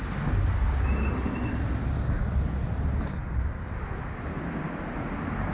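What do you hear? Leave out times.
City street traffic: cars driving past close by, a steady rumble of engines and tyres that swells and fades as each vehicle passes.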